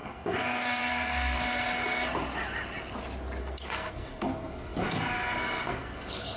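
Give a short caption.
Hydraulic power unit of a polyethylene pipe butt fusion welding machine.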